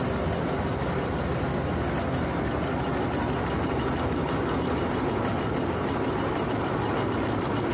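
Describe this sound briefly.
Tissue-folding machine running steadily, its rollers and folding mechanism clattering in a fast, even rhythm.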